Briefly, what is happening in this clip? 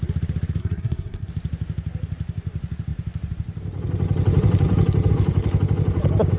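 Small 100cc single-cylinder motorcycle engines (a Honda Ape100 and an SL100) running as the bikes ride along, a steady low engine sound.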